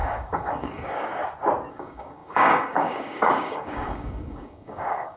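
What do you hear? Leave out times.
A hand kneading and squishing a mashed potato, onion and spice mixture in a glass bowl, in irregular wet rustles with light knocks against the bowl.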